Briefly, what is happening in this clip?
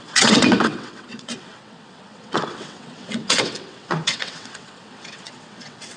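Metal clinking and clattering as the Peugeot 406's rear drum brake shoes, return springs and adjuster strut are unhooked and lifted off the backplate by hand. It is an irregular run of sharp clicks and clanks.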